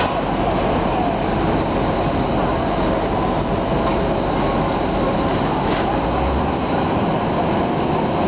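Jet aircraft noise on an airport apron: a loud, steady roar with a thin, steady high-pitched whine over it.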